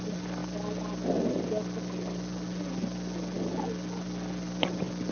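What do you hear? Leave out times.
Steady hum and hiss of an old videotape recording, with faint, indistinct voices and a few soft knocks.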